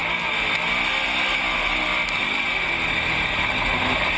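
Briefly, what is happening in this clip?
Dirt late model's racing V8 engine at full throttle, heard from inside the cockpit with wind noise.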